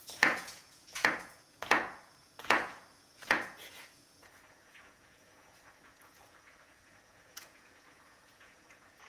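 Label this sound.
knife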